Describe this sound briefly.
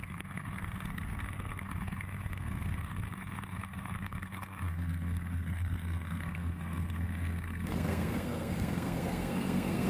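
Motorcycle engine running steadily at road speed, with wind and road noise.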